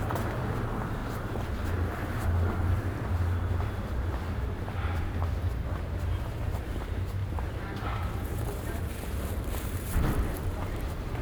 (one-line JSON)
{"title": "Ascolto il tuo cuore, città. I listen to your heart, city. Several chapters **SCROLL DOWN FOR ALL RECORDINGS** - It’s five o’clock on Saturday with bells in the time of COVID19: Soundwalk", "date": "2021-02-13 16:55:00", "description": "\"It’s five o’clock on Saturday with bells in the time of COVID19\": Soundwalk\nChapter CXXXI of Ascolto il tuo cuore, città. I listen to your heart, city\nSaturday, February 13th, 2021. San Salvario district Turin, walking to Corso Vittorio Emanuele II, then Porta Nuova railway station and back.\nMore than three months of new restrictive disposition due to the epidemic of COVID19.\nStart at 4:55 p.m. end at 5:36 p.m. duration of recording 40’53”\nThe entire path is associated with a synchronized GPS track recorded in the (kmz, kml, gpx) files downloadable here:", "latitude": "45.06", "longitude": "7.68", "altitude": "249", "timezone": "Europe/Rome"}